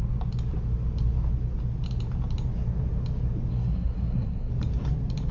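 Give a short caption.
Typing on a computer keyboard: irregular runs of keystrokes over a steady low hum.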